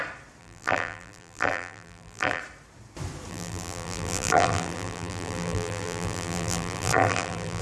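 Kitchen knife slicing peeled banana and then peeled kiwi into rounds on a wooden cutting board, each cut ending in a sharp knock of the blade on the board. There are four evenly spaced cuts in the first three seconds, then two more, spaced further apart.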